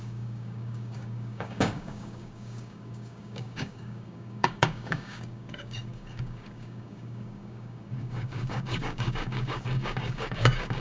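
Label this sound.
knife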